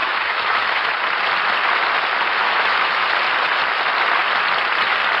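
Studio audience applauding steadily, heard on an old radio broadcast recording with the highs cut off.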